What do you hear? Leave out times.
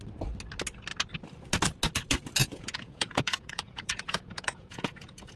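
Light metallic clicks and clinks of a captain's chair's steel seat-rail and bracket mechanism being handled and worked on.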